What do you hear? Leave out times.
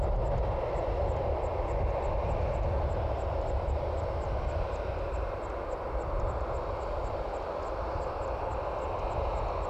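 Steady jet-turbine hum across an airport apron.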